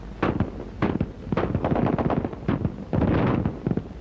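Battle gunfire and explosions: a series of sharp bangs about a second apart over a constant rushing noise, on an early sound-film soundtrack.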